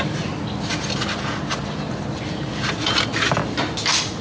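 Socket wrench on a long extension working a rusted nut on a front steering knuckle: faint metal clicks and scraping, with a quick run of clicks about three seconds in.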